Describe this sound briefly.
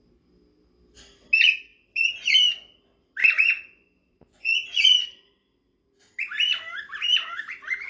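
Cockatiels calling in short, sharp chirps, mostly in pairs and threes.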